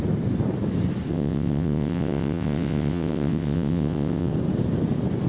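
Strong wind buffeting the microphone: a loud, steady rumble with no distinct events.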